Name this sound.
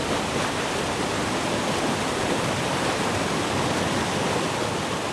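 river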